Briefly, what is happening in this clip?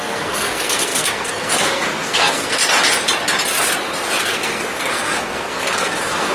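Intermodal freight train of container well cars and trailer flatcars rolling past close by, its steel wheels running on the rails in a steady noise.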